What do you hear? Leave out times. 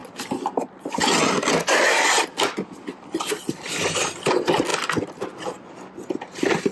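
Cardboard shipping case being handled: flaps scraping and rustling as they are folded open, with short knocks and the plastic-and-card blister packs of toy cars rubbing against each other and the cardboard as a hand works among them.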